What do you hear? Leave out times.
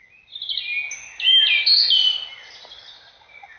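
Songbirds chirping and singing in four short spells of quick, gliding high notes.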